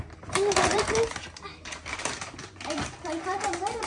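Kitchen scissors snipping through a plastic bag of frozen breaded chicken patties, with the bag's plastic crinkling and rustling, loudest about a second in. A child's wordless voice sounds twice over it.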